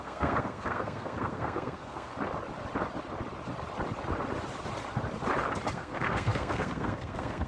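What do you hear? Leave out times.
Mumbai local electric train running along the track, heard from its open doorway: a steady rush of wheel and rail noise mixed with wind buffeting the microphone in irregular gusts.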